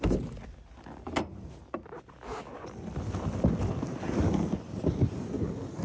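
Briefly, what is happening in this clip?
A few knocks and clatter.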